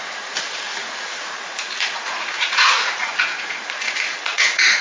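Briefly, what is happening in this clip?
Light handling noise of plastic wet-wipe lid caps and cables: scattered small clicks and brief rustles as hands work at a cap on the wall, with a few sharper clicks.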